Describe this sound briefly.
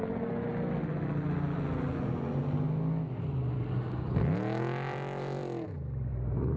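Off-road race trucks' engines revving hard as they run flat out past on a dirt course, one after another, the engine note climbing and dropping through gear changes.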